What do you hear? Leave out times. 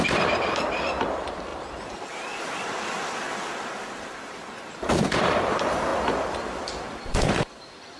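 A series of loud, sharp bangs over a steady outdoor hiss.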